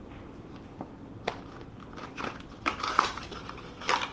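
A small cardboard vial box being opened by hand, its flaps and packaging crinkling and scraping in several short crackles, a few of them close together in the middle and one more near the end.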